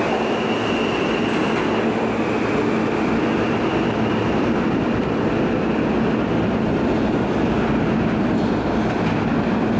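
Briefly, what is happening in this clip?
New York City subway R160 train running through an underground station: a steady, loud rail and wheel rumble.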